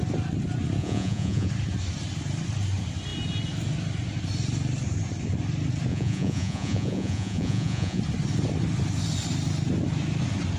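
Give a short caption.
Diesel-electric locomotive engine running with a steady low rumble as the train pulls slowly into the station.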